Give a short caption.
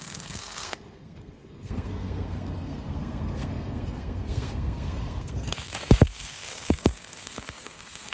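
Stick welding arc on steel plate.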